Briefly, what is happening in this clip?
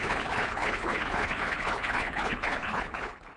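Audience applauding.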